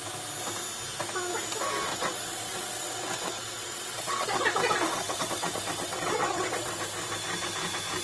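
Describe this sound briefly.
An Ultimaker 3D printer at work: its stepper motors whine in short, constantly shifting pitches as the print head moves back and forth, over the steady hiss of the print-head cooling fans.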